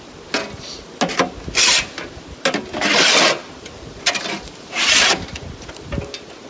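Rough rasping scrapes: three longer strokes about one and a half seconds apart, with short knocks and scuffs between them.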